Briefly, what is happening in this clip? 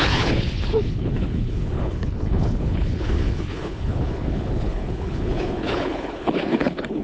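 Wind buffeting an action camera's microphone and a snowboard hissing and scraping through powder snow during a downhill run.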